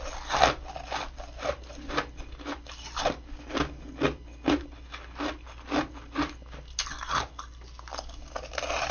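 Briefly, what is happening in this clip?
Humidifier-grown freezer frost being bitten and chewed close to the microphone.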